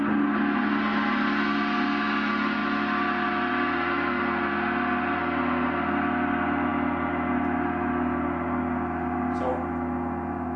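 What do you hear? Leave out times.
Large hanging gong played continuously with a soft felt-headed mallet in repeated strokes, the way it is played for a gong meditation.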